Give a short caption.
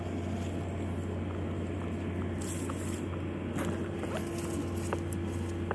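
Steady low mechanical hum with a faint steady tone above it, like a fan or appliance running.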